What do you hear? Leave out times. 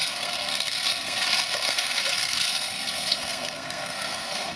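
Renault 155-54 tractor running under load, driving a flail hedge-cutter whose spinning head whirs and chops through hedge growth.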